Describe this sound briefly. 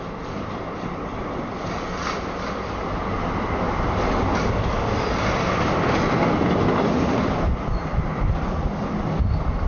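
Tram running along its rails.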